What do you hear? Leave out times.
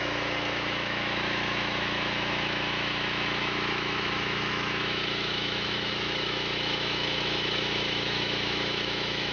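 13 HP petrol engine of an industrial pressure washer running steadily at constant speed, driving the pump on a test run.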